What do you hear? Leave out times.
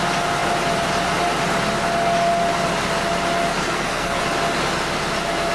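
Tractor engine running steadily at constant speed while it powers a hydraulic bale cutter slicing a round silage bale, with a steady high tone over the engine hum.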